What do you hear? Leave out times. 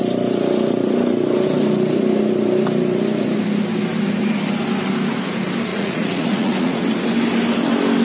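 Steady noise of passing road traffic, with vehicle engines running.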